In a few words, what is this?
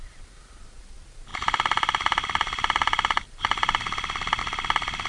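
gel blaster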